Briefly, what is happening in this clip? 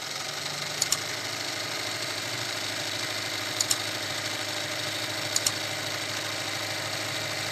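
Electric sewing machine running.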